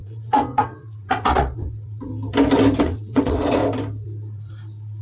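Steel container and spatula scraping and clanking against a metal kadhai while scooping out thick mysore pak mixture: a few sharp knocks, some briefly ringing, in the first four seconds, then quieter.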